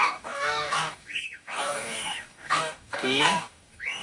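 A flock of domestic geese honking, several birds calling one after another and overlapping, about half a dozen loud honks in a few seconds.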